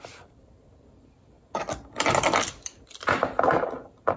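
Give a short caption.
Pens and a fabric pencil case being handled on a table: irregular clacks of plastic pens knocking together and being set down, with rustling of the pouch.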